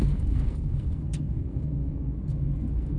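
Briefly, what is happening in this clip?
Car interior.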